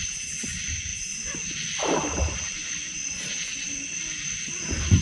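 Steady high-pitched chorus of night insects, with one brief falling swish about two seconds in.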